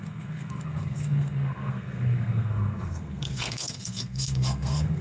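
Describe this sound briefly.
Hand-forged iron slide-lock bolt clicking and scraping against its forged keepers and base plate as it is handled and slid.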